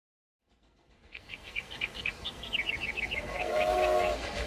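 Silence, then outdoor ambience fades in with a bird singing a quick run of chirps. Near the end a steam locomotive's whistle starts to sound over a growing low rumble.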